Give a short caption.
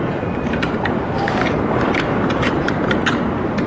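Knife blade scraping softened, gelatinous tissue off a boiled deer antler skull plate: irregular short scrapes and clicks of metal on bone, over a steady low background noise.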